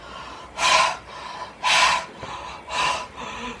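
A man panting heavily, four deep gasping breaths about one a second, out of breath from the exertion of flapping his arms.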